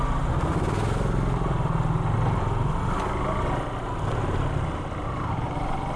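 Motorcycle engine running steadily at low revs as the bike is ridden slowly along a rough dirt lane.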